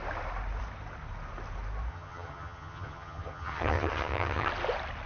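Small waves lapping and splashing at the water's edge, twice, each lasting about a second, the second louder, over a low steady rumble.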